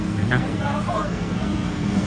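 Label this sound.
hum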